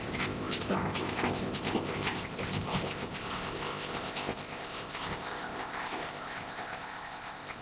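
Scallops and seawater pouring out of a wire cage tipped up on forklift forks: a steady gushing with many small clattering knocks of shells.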